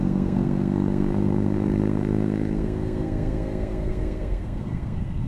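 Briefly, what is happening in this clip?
Kawasaki Ninja 250 FI parallel-twin engine running under way.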